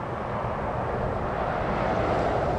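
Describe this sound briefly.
A distant vehicle passing.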